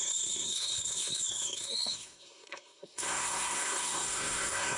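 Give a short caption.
Handheld rotary tool with a carving burr cutting into a yew log: a high whine that wavers in pitch under load.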